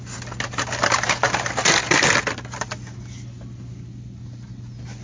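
Carded plastic-blister Hot Wheels packs rustling and clattering as they are pulled off metal peg hooks and handled, loudest about two seconds in, then stopping.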